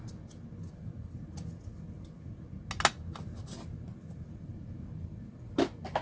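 A few sharp plastic clicks and taps as a plastic-cased stamp pad is handled and put away, the loudest about two and a half seconds in and two more close together near the end, over a low steady hum.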